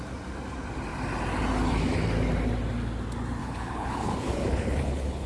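Cars driving past close by, among them a Volkswagen T-Cross SUV; engine and tyre noise swells as one goes by about one and a half seconds in and again about four and a half seconds in.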